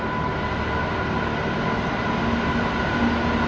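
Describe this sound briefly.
Class 66 diesel locomotive's EMD two-stroke V12 working hard ("thrash") as it approaches at the head of a loaded coal train, growing steadily louder.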